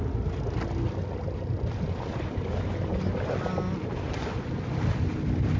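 Wind buffeting the microphone over the low, steady running of a boat's engine at sea, with water sloshing against the hull.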